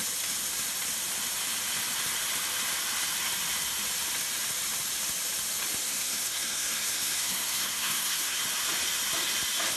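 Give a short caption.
CNC fiber laser cutting machine: a low machine hum with a few light knocks.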